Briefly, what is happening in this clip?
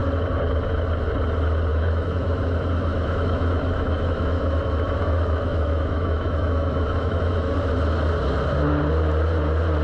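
Dirt-track race car engine heard from inside the cockpit, running continuously under load. Its pitch rises and falls several times as the car is driven around the track.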